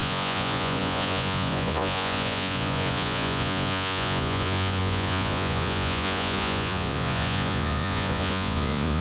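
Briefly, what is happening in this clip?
Fishing boat's engine running steadily under way, a constant low hum, over the rush of churning wake water and wind buffeting the microphone.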